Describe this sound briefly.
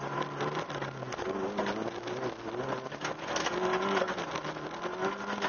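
Opel Astra GSi rally car's four-cylinder engine heard from on board, revving hard, rising and falling again and again through gear changes, with frequent sharp clicks and knocks from the rough dirt stage.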